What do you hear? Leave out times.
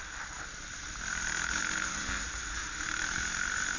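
Enduro dirt bike engines buzzing along at riding speed, heard through a small on-bike camera microphone.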